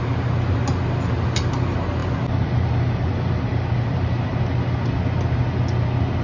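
Metal tongs clicking a few times against a stainless steel pot as octopus pieces are turned in simmering liquid, with a close pair of clicks near the end, over a steady low hum.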